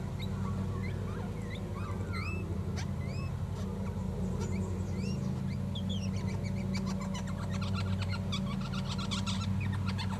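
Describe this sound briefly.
Several lawnmower engines drone steadily in the background, and birds chirp in short rising notes over them.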